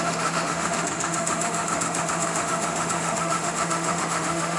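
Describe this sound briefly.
Milling machine running and cutting a steel shaft held in a dividing head under coolant: a steady motor and gearbox hum with a fast, fine high-pitched rattle from the cut.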